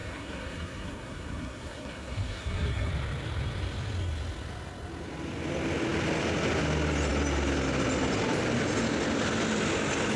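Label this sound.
bus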